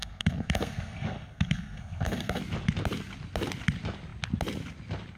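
Aerial fireworks launching and bursting in quick succession: a string of sharp bangs, irregular, about two or three a second.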